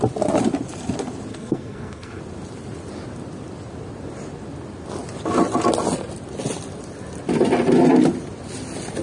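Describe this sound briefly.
Wooden beehive parts being handled.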